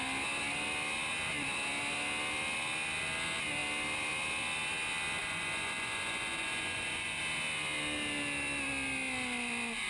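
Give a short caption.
Historic Grand Prix open-wheel race car's engine heard from on board, lapping at speed.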